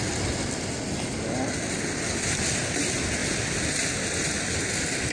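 Steady hiss of surf and wind on a sand beach, fizzing in patches, with two sharp clicks, one about halfway through and one near the end.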